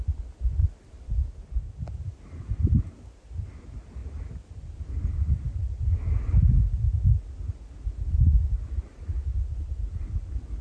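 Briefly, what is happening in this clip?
Wind buffeting the phone microphone in irregular low gusts.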